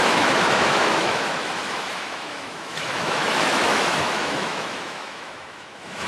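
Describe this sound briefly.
Surf washing in, swelling and fading in slow waves.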